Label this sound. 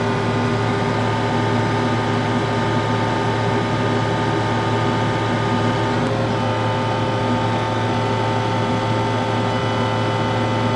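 tractor engine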